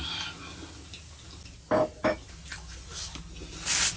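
A heavy glass tumbler set down on the table with two sharp clinks about two seconds in. Around them there is a breathy exhale at the start and a short breathy rush near the end.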